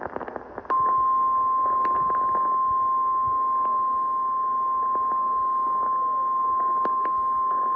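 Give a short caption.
Emergency Alert System tones over an AM radio.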